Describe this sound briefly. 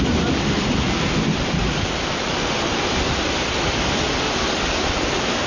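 Heavy rain hissing steadily on the road and the awning overhead.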